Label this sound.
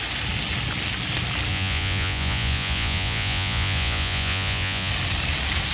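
ambient noise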